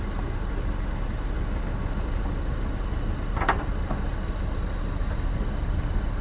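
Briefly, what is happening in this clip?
Narrowboat's diesel engine running steadily.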